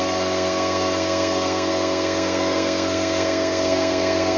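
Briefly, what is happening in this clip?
Compressed-air spray gun hissing steadily as it sprays wood polish, with the steady hum of the air compressor feeding it running underneath throughout.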